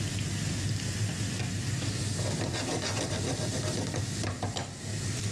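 Bitter gourd slices sizzling as they fry in hot oil in a pan, with a spoon stirring through them. A few sharper scrapes and clinks of the spoon on the pan come in the second half.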